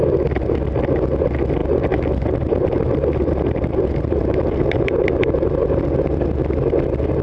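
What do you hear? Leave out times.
Steady wind rushing over a bike-mounted camera's microphone, with road rumble from a racing bicycle rolling fast on asphalt.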